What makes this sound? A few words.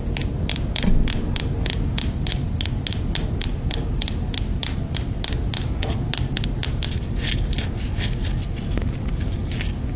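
bottle tapping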